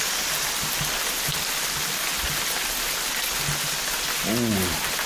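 Steady splashing hiss of a small waterfall pouring down the cliff face beside the river. A man's voice gives a short hum about four seconds in.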